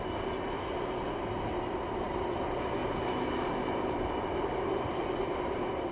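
Freight train of open box wagons rolling past on the railway line, a steady rolling rumble and rattle of wheels on rail. The tail of the train passes near the end.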